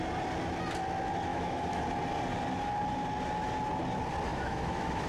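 Inside an old Circumvesuviana narrow-gauge commuter train running between stations: a loud, steady rumble of wheels and carriage, with a whine slowly rising in pitch and a faint click about a second in.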